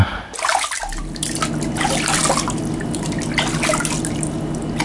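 Water running from a kitchen tap into a sink, starting about a second in, with scattered small clicks and drips over a steady hum.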